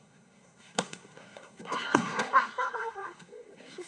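A single sharp crack of a plastic wiffle ball bat hitting the ball about a second in, followed a second later by a duller knock and kids shouting.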